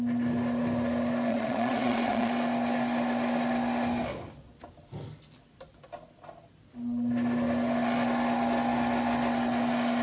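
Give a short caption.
Sewing machine winding a bobbin, its motor running at a steady high speed with an even hum.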